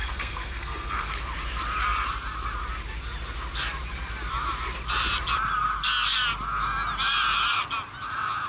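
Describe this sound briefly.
A flock of greylag geese calling.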